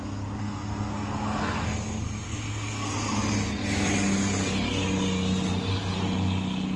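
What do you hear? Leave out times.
Highway traffic passing close by: a heavy dump truck and cars going past, their engine hum and tyre noise swelling and fading.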